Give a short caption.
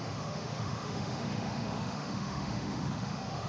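Procession crowd murmuring, many voices talking at once with no single voice standing out, over a steady low hum.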